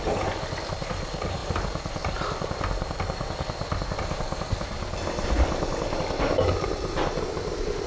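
Curry simmering in a metal kadai, bubbling steadily, while a spatula stirs and scrapes through it. A few knocks of utensil and lid against the pan, the sharpest about two-thirds of the way through, as a glass lid goes on.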